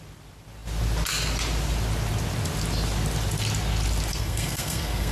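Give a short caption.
Fluffy slime with orange paint worked into it being squeezed and kneaded by hand.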